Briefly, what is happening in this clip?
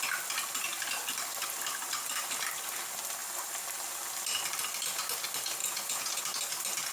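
A spoon stirring in a small glass bowl, mixing cornflour and masala with water into a slurry.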